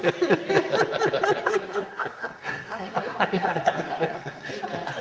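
Several people laughing together, voices overlapping in a long burst of loud laughter.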